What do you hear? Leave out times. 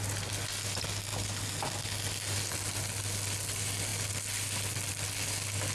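Boiled rice and egg frying in a hot non-stick wok with a steady sizzle, while a slotted spoon turns the rice and now and then taps or scrapes against the pan.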